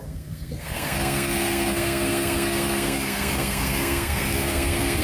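A motor engine running at a steady pitch, coming in about a second in and holding steady.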